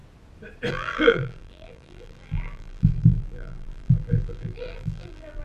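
A loud cough-like vocal burst about a second in, followed by a few dull knocks and brief indistinct vocal sounds.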